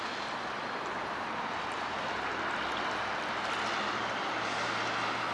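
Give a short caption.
Steady hum of road traffic on the highway bridge overhead.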